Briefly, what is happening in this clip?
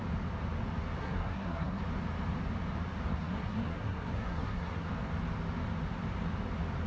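JR West 223 series 1000 subseries electric train running at a steady speed: an even rumble of wheels and running gear that does not rise or fall in pitch.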